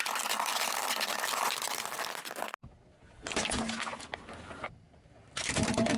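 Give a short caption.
A car tyre rolling over and crushing small brittle objects, such as a row of dry pasta tubes and hard-shelled candies.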